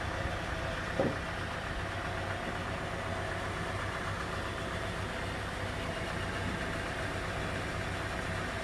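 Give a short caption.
Band sawmill running steadily while a teak log is fed through the blade.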